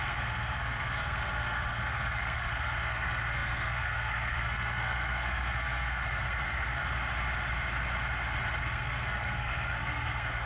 Soundscapes > Nature
Drilling next door 09/02/2021
Attempt to drill for new water next door